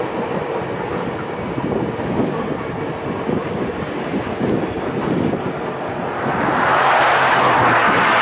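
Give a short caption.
A road vehicle passing by.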